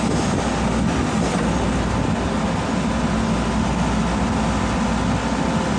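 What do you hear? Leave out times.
Caterpillar 426F2 backhoe loader's diesel engine running steadily under load while the backhoe digs, with a few sharp knocks scattered through.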